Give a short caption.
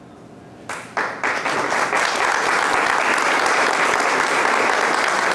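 Audience applauding.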